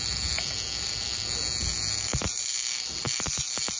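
Violet wand with a glass vacuum electrode running with a steady high-pitched hiss. From about halfway in come irregular sharp crackles, several a second, as sparks jump from the electrode to the chip implant it is touching.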